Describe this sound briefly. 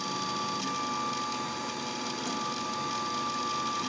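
Desktop FDM 3D printer printing.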